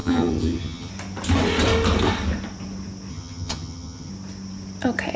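Soft, partly whispered speech, with a brief rustling clatter of kitchen handling about one and a half seconds in and a single sharp click in the middle, over a steady low hum.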